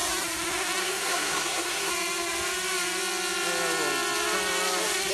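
DJI Mavic Air quadcopter hovering low and close, its four propellers giving a steady high buzzing whine of several stacked tones. The pitch wavers briefly about three and a half seconds in as the motors adjust.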